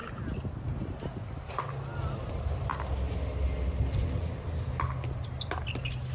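Pickleball rally: a hard plastic ball struck back and forth with paddles, giving five sharp, slightly ringing pops one to two seconds apart, over a steady low hum.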